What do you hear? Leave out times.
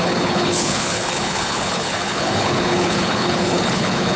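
MTR M-Train electric multiple unit approaching through the tunnel and running in to the station platform: a steady rumble with a low hum that drops out and returns several times.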